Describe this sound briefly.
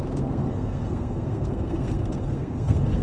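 Car driving: a steady low rumble of engine and road noise, with a few light clicks.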